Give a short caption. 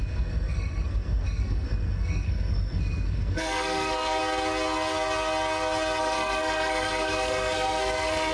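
Diesel locomotive horn sounding for a grade crossing as the coal train approaches.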